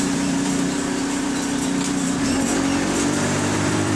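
Bus engine heard from inside the passenger saloon, running with a steady note. About two-thirds of the way in the pitch shifts and a deeper hum comes in.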